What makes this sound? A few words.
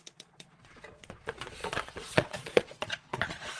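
bicycle pump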